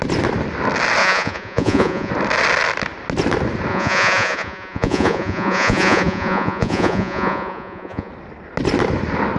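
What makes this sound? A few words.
fireworks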